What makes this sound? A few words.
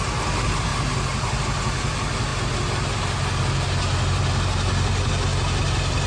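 diesel engine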